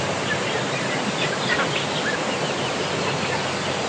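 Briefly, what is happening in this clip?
Outdoor nature ambience in several abruptly changing stretches: a steady rushing noise like flowing water.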